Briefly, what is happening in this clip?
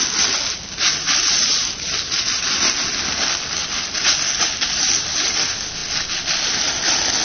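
Thin plastic shopping bag crinkling and rustling as hands smooth it flat and fold it lengthwise into a long strip.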